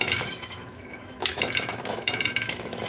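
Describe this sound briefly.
Glass marbles rolling and clicking down a wooden wavy-groove ramp and dropping one after another into a toy truck's cargo bed, clattering against each other as the bed fills.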